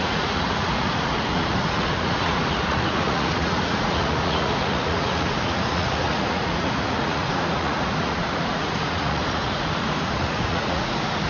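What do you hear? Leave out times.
Steady outdoor background roar, an even rumble and hiss without distinct events.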